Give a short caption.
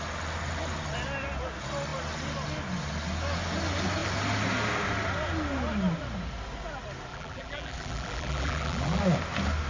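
Land Rover Defender 110 engine revving up and down in repeated bursts of throttle as it works through a steep, rutted dirt gully.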